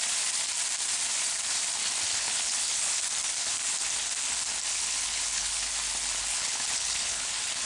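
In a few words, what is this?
sizzling meat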